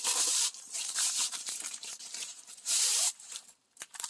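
Packaging being handled as a bubble mailer is opened and the paper-wrapped rolled canvas is pulled out: two short bursts of tearing and crinkling, each about half a second long, near the start and about three seconds in, with faint rustling between.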